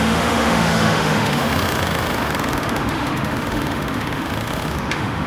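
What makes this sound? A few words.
car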